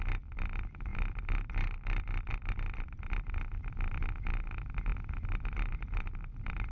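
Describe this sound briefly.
Vehicle driving on a gravel road, heard from inside the cab: a steady rumble of engine and tyres on loose gravel, with many small clicks and rattles throughout.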